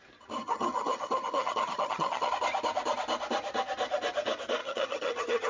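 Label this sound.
hand saw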